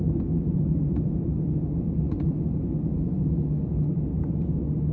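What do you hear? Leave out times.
Airbus A321 cabin noise by the wing.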